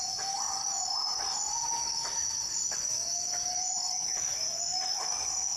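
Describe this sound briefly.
Steady, loud, high-pitched buzzing of a tropical rainforest insect chorus.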